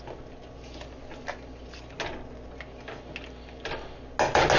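A few light clinks of a cooking utensil against a pan, then about four and a half seconds in a fast, loud run of spatula scraping and tapping in a skillet of browning ground beef.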